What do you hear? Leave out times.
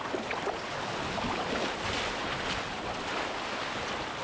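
Turbulent tidal whitewater rushing and splashing around a kayak.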